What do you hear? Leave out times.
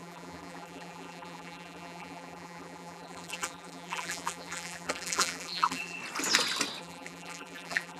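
Golden Retriever puppy wading and pawing in the shallow water of a plastic kiddie pool, making irregular bursts of small splashes and sloshes with quieter pauses.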